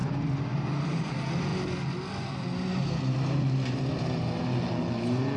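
Several hotrod race cars' engines revving as they race round a dirt track, their pitch rising and falling, getting louder as two cars pass close by about three and a half seconds in.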